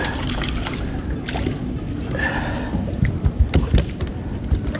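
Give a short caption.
A steady low wash of water.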